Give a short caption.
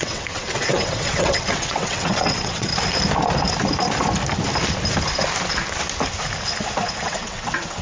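Team of two draft horses walking, their hooves clopping and thudding irregularly on leaf-covered ground while the wagon they pull rolls and knocks behind them.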